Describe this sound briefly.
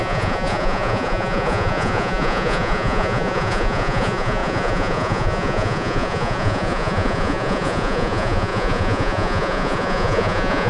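Steady city street noise of road traffic moving past at a busy junction.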